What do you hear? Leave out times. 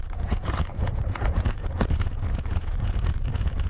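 Slash VXL RC truck driving over rocks and grass, picked up by a camera strapped to the truck. A steady low rumble of vibration and wind on the microphone is broken by scattered sharp knocks as the truck bounces over stones.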